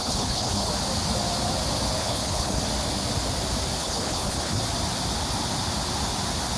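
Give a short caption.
A steady chorus of cicadas, a continuous high buzz, over a low rumble.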